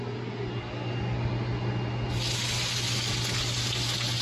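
Diced onion, celery and potato hitting hot oil in a skillet, starting a loud, steady sizzle about halfway through. Before that there is only a soft hiss over a steady low hum.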